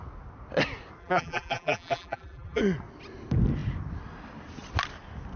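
Short bursts of laughter, then one sharp crack about five seconds in, the loudest sound: a slowpitch softball bat striking a ball.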